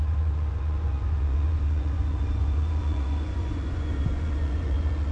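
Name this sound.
vehicle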